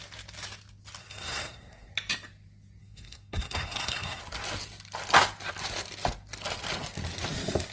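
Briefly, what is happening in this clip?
Plastic packaging crinkling and tearing in irregular bursts as it is pulled off by hand and a small bag is opened.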